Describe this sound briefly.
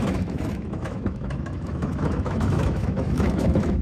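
Wheels of a plastic wheelie trash bin rumbling steadily as it is rolled over pavement.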